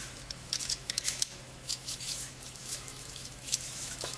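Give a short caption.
Small aluminium hydraulic gear-pump parts being washed by hand in a metal basin of water: splashing and dripping, with light clicks and clinks of the parts.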